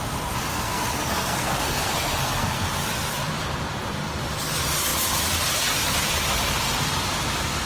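Road traffic on a wet street: a steady wash of tyre noise, swelling into the loud hiss of a car's tyres on wet pavement as it passes, loudest about five and a half seconds in.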